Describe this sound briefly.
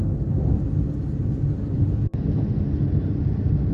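Steady low rumble of road and engine noise from a moving vehicle in traffic.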